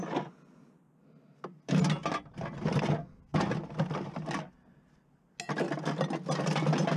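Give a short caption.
Scrap metal being handled and sorted: irregular clattering and rattling of metal pieces.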